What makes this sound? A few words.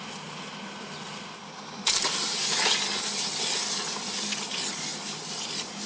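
quenching steel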